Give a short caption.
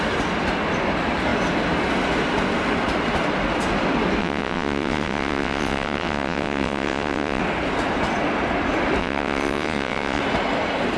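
PKP Intercity EP07 electric locomotive pulling a passenger train past.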